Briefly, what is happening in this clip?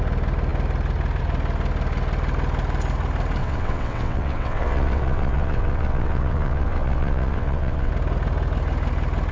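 Farm tractor engine running steadily under load as the tractor climbs a grassy hill, heard up close from on the tractor, with a strong low rumble.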